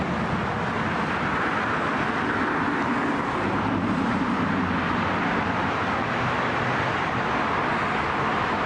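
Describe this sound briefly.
Steady road traffic noise: cars and light trucks passing on a multi-lane road, their tyre and engine sounds blending into a continuous hiss.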